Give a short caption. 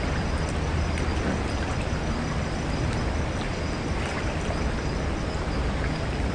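Steady outdoor background noise: a low rumble with a hiss over it and a faint, steady high tone.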